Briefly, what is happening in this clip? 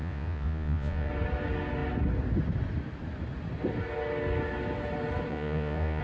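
Union Pacific ET44AH locomotive's K5HL five-chime air horn sounding two long blasts for a grade crossing.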